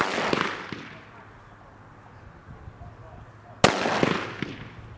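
Two blank-pistol shots about three and a half seconds apart, each a sharp crack with an echo trailing off over about a second: the gunfire test during a dog's heeling exercise in an obedience trial.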